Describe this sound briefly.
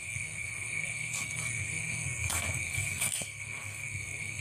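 Spring-loaded desoldering pump snapping as solder is sucked from a CRT TV circuit board, during removal of the faulty flyback transformer.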